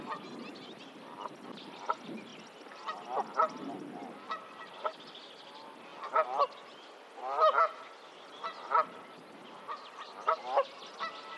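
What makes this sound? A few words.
goose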